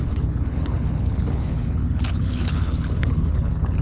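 Wind rumbling steadily on the microphone by open water, with a few faint clicks scattered through it.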